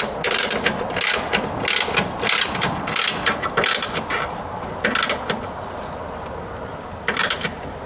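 Hand ratchet wrench clicking in short strokes as a strut-brace bolt is snugged down: a quick run of about two strokes a second, then two spaced single strokes later on.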